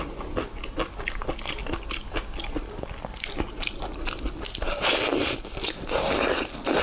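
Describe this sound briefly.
Close-miked eating of raw shrimp marinated in chili sauce.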